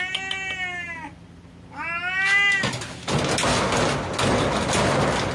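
A cat meowing twice, two long drawn-out meows, followed about three seconds in by louder rustling and knocking noises.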